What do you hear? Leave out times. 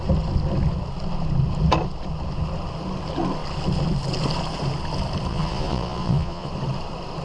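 Rushing water of small rapids around a canoe as it is poled upstream, with heavy wind rumble on the microphone and a few short knocks.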